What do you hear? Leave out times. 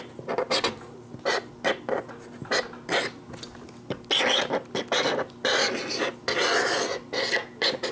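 Permanent marker scratching across a cardboard box in many short, quick strokes while writing and drawing.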